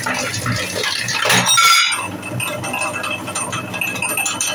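Motor-driven meat grinder running with a steady hum, its auger crushing wax crayons with crunching and clicking. Just under two seconds in there is a brief louder squealing grind.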